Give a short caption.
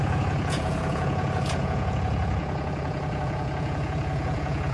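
Diesel dually pickup truck's engine running at low speed as the truck pulls forward, a steady low rumble.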